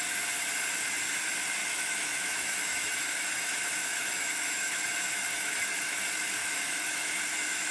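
Electric food processor running steadily, its motor and blade whining evenly as it blends whipped cream with crushed garlic until thick.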